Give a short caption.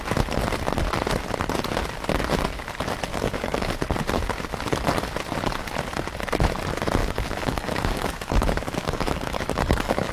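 Rain falling on the canvas of a Polish army poncho tent (lavvu): a steady patter with frequent sharper ticks of single drops hitting the canvas.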